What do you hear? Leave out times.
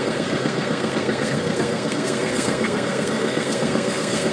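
An engine idling steadily.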